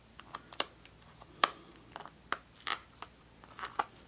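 Fingers picking at tape on a small clear plastic eraser case, giving a string of light, irregularly spaced plastic clicks and crackles, with a slightly longer, louder crackle near the end.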